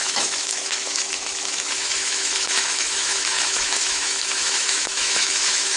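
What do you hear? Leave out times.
A beef steak frying in butter and oil in a pan: a steady sizzle with scattered sharp pops.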